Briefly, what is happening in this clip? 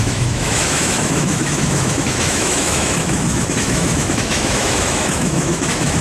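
Loud steady rumble of a long mixed freight train's cars rolling past: double-stack container well cars, autoracks and tank cars. Wheels clack rhythmically over the rail joints, with rattling from the cars.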